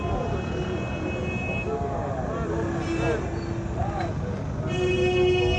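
Busy city street: passers-by talking over traffic noise, with a vehicle horn held in one long, steady blast from about five seconds in.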